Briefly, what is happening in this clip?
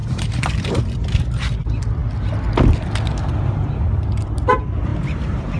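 Car door being opened with a few clicks and knocks.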